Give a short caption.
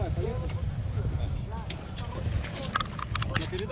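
Large adventure motorcycle engine idling with a steady low rumble.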